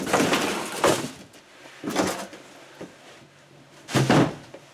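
Cardboard box being handled on a wooden workbench: several bursts of scraping and rustling, the loudest a dull knock about four seconds in.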